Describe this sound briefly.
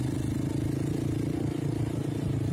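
Rental ATV's small engine running steadily close by, holding one even pitch like an idle.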